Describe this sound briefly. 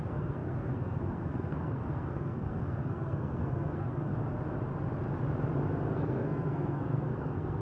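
Dense street traffic of motorbikes and a bus, heard from among the moving traffic: a steady engine and road rumble with wind.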